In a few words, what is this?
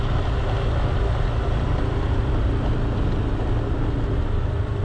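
traffic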